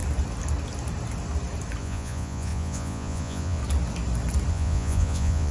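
Bird-bath fountain spouting and splashing into its basin: a steady watery trickle with scattered drips. A low rumble builds under it near the end.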